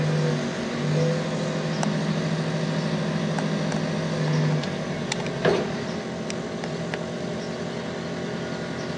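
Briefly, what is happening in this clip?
Caterpillar TH407 telehandler's diesel engine running steadily while its boom is raised.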